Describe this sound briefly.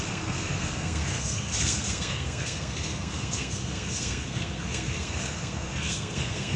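Volvo B7RLE bus in motion, heard from inside the cabin: its rear-mounted six-cylinder diesel engine runs with a steady low drone over road noise, its pitch rising and falling gently as the bus speeds up and slows.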